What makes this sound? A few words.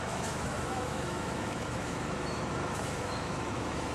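subway train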